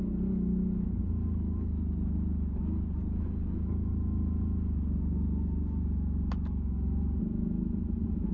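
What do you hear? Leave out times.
A 1000 cc ATV engine running at low, even speed, its note dropping and picking back up a few times as the throttle changes.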